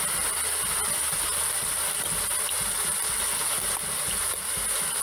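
Minced meat frying in a stainless steel pot, giving a steady, even sizzling hiss with a few faint clicks.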